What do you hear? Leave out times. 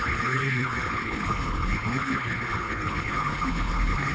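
800-class two-stroke snowmobile engine running at a steady cruise.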